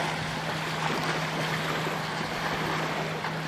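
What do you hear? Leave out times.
Motorboat running on a lake: a steady engine hum under rushing water and wind buffeting the microphone.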